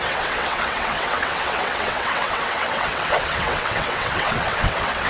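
Small woodland stream cascading over rocks and flowing between split boulders, a steady rushing of water. A soft low thump near the end.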